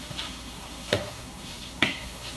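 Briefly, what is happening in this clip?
Plastic ketchup and mustard squeeze bottles being handled and knocked on a tabletop.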